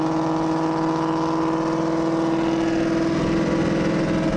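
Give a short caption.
Car engine droning at a steady cruise, heard from inside the cabin.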